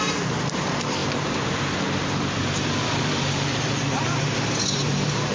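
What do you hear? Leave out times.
Busy market din of background voices and vehicle traffic.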